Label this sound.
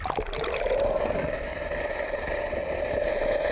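underwater water noise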